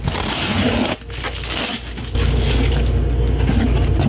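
Packing tape being peeled off a cardboard box in a few long rasping pulls, then cardboard rustling and scraping as the flaps are opened and a cardboard insert is lifted out.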